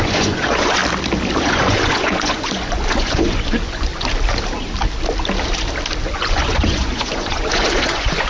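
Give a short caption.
Tandem canoe being paddled: paddles repeatedly dipping and pulling through the water with splashes, and water swishing along the hull as the boat glides.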